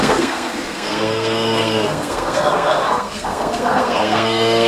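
Two long, drawn-out moos, one about a second in and another starting near the end, with noisier rustling sounds between them.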